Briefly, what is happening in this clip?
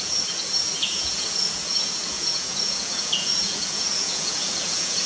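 Rainforest ambience.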